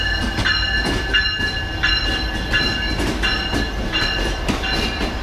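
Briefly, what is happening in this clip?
A passenger train running on the rails. It is a heavy rumble with repeated clicks and knocks from the wheels and track, and a high steady ringing tone through much of the first two-thirds.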